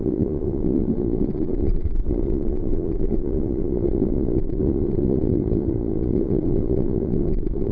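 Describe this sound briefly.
A powerful waterfall rushing and crashing into a canyon pool, a loud, steady, deep rush of water.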